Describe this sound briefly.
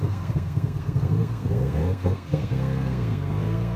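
Tuk-tuk engine running under the passenger cab, its pitch rising and falling as it speeds up and slows down.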